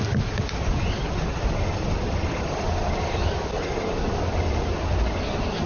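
Insects trilling steadily in dry prairie grass, a thin high-pitched pulsing trill that sets in about half a second in. A few sharp clicks of the camera being handled come first.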